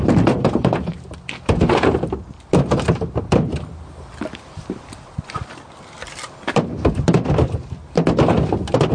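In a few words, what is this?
firewood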